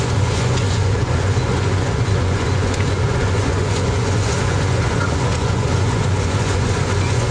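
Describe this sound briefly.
A steady low hum over ground meat frying in a nonstick pan as a wooden spatula stirs and scrapes it.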